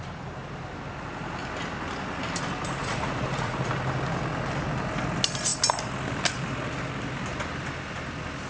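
Steel training swords and bucklers clashing: a few sharp metallic clinks about two and a half seconds in, and a quick cluster of ringing clashes around five and a half seconds in, the loudest sounds here. Under them a tractor engine hums steadily, building and then easing off.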